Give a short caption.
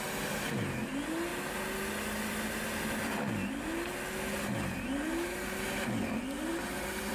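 Corded electric Stiga single-stage snow thrower running.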